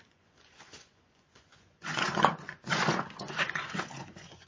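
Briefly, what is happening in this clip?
Clear plastic packaging bag crinkling and rustling as it is opened and the toy tea-set pieces are pulled out.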